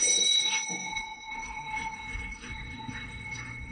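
Howard Miller 610-152 grandfather clock's Urgos chime movement striking once: a single clear, bell-like note that rings and fades over about three seconds, over the faint tick of the movement.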